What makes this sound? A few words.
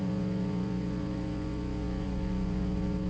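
mains hum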